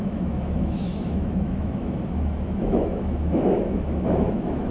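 Cabin noise of a Moscow Metro 81-775/776/777 train running through a tunnel: a steady low rumble of wheels on rail, with a brief hiss about a second in and a few louder surges near the end.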